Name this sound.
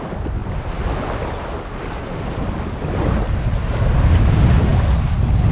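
lake waves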